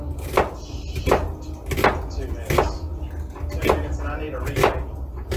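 Kitchen knife chopping onions on a cutting board: about seven sharp, evenly spaced chops, one roughly every two-thirds of a second.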